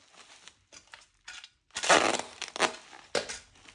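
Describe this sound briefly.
Crinkling and rustling, like wrapping being handled and torn, in irregular bursts.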